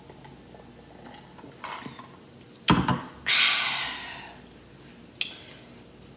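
A stemmed wine glass set down on the table with a sharp knock about two and a half seconds in, followed by a long breathy 'ahh' after a drink that fades out, and a light click a couple of seconds later.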